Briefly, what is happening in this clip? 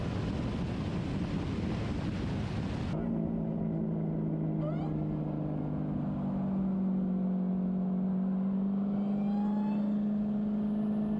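High-performance car engine pulling hard at full throttle, its pitch climbing through the gears with several upshifts, over wind and road noise. It starts as a steady drone that slowly rises.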